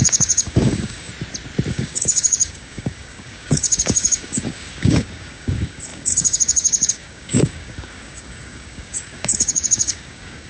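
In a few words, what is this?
bird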